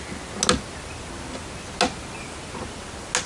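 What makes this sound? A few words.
control switch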